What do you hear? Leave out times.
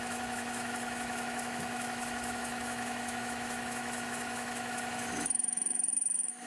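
Metal lathe running steadily, its gearing giving a constant hum and whine.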